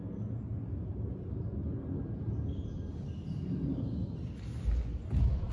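Bare feet thumping twice on a wooden gym floor near the end, the second stamp the louder, as a leg is raised and set down in a kiba-dachi stepping move, over a steady low rumble of room noise.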